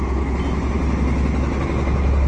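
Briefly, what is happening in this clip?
Diesel locomotive pulling a passenger train past at close range.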